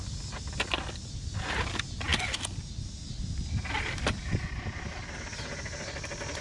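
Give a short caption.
Scale RC rock crawler built on an RC4WD Marlin Crawler chassis climbing over tree roots and bark: its electric drive whines under a steady low rumble.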